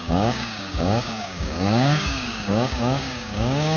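Two-stroke chainsaw revving up and down over and over, its pitch climbing and dropping roughly every half second.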